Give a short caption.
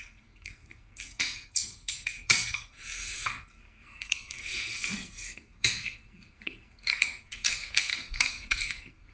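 Close-up mukbang eating sounds: chewing of shellfish and shrimp with many quick wet lip smacks and sucking clicks.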